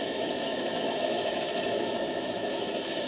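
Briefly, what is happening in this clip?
Steady underwater noise picked up by a camera on the seabed: a continuous engine-like drone and hiss with no sudden events.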